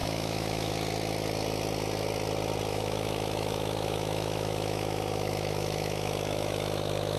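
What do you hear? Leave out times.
Farmtrac 60 tractor's three-cylinder diesel engine running steadily under heavy load, dragging two disc harrows through the soil.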